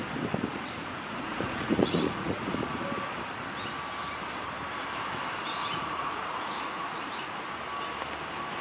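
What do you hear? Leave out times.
Outdoor ambience: a steady hiss of wind and distant traffic, with small birds chirping now and then. A few louder gusts or rumbles rise over it.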